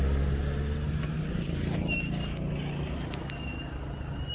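A motor vehicle's engine running close by with a low, steady hum that grows gradually quieter.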